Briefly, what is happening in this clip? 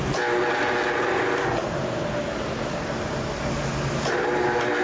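Machinery running steadily, with two spells of a steady multi-tone whine.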